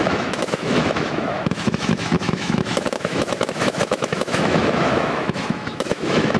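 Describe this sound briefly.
Absolute Fireworks Kraken 109-shot barrage cake firing continuously: a dense, rapid stream of tube launches and aerial bursts with no pause.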